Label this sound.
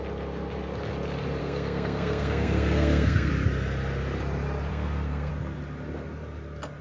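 vehicle engine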